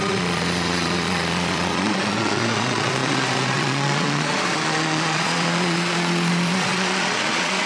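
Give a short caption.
Subaru WRX STI rally car's turbocharged flat-four engine running under load on a chassis dyno, its note moving up and down in steps, with a high whine that rises and falls.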